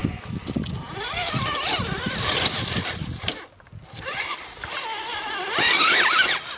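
Electric motor and gearbox whine of a scale RC rock crawler crawling up rock, its pitch rising and falling as the throttle is worked, with a brief lull about three and a half seconds in.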